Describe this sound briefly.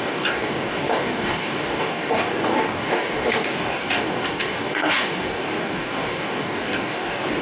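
Irregular small metallic clicks and clinks of a screwdriver working loosened screws out of a lathe bed.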